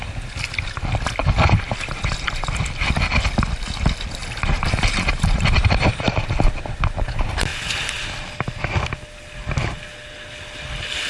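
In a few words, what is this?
water waves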